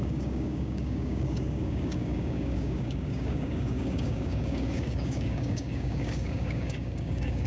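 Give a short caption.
Heavy diesel machinery engine, such as a site excavator's, running steadily, with small metallic clicks and clinks over it.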